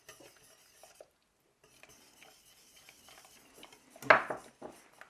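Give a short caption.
Wire whisk stirring a thick cream sauce in a stainless steel pot: faint soft scraping with light metal ticks against the pot.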